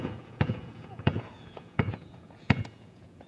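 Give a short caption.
Basketball bouncing on an outdoor asphalt court.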